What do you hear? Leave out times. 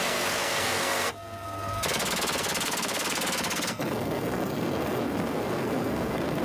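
A helicopter's door-mounted rotary minigun firing two long continuous bursts.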